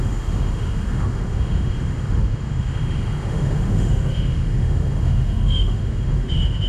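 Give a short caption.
Steady low rumble of a moving vehicle, with wind buffeting the microphone.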